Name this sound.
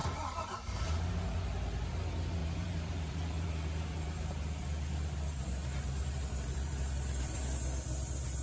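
car engine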